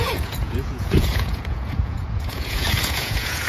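Nylon coil zipper on a cabin tent's fabric door being pulled open by hand, a scratchy running zip.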